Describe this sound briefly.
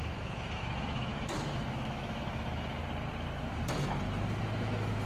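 Cabover semi tractor's diesel engine running as the truck rolls forward a short way.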